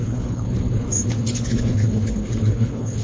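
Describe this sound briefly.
Hummingbirds at a feeder giving short, very high chip notes scattered throughout, over a steady low hum.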